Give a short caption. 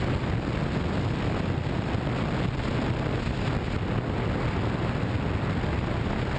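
Steady wind buffeting on a motorcycle-mounted camera's microphone, over the low drone of a BMW F 800 GS's parallel-twin engine at a steady cruise.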